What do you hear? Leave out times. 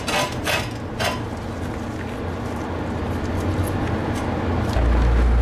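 Metal clinks and knocks of tools and brake caliper parts being handled while the caliper's slide pins and rubber boots are pulled out.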